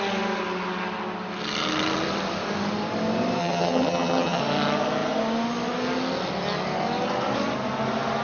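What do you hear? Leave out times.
Race-car engines at speed, chiefly a 1981 Audi Urquattro's turbocharged 2.2-litre five-cylinder.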